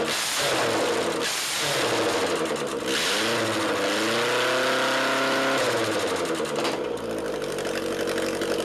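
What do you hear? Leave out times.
Ford OHC 'Pinto' 2.0-litre four-cylinder engine on a test stand starting up.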